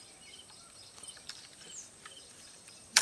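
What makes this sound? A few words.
bamboo pole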